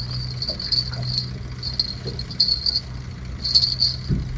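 A small bell on a fishing rod jingling in short, irregular clusters, over a steady low hum, with a single dull thump near the end.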